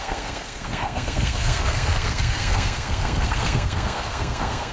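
Wind buffeting the microphone over the rumble of mountain-bike tyres rolling down a wet, leaf-covered, rooty trail. It is a steady, noisy rumble that gets a little louder after the first second or so.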